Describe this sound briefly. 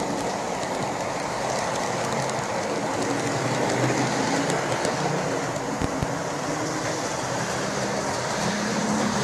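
Lima OO-scale model Class 42 Warship diesel locomotive running along the track hauling four coaches.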